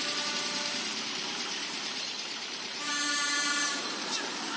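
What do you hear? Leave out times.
Road traffic.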